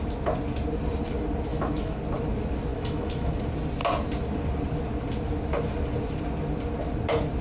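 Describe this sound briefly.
Butter melting and sizzling in a skillet over a gas burner.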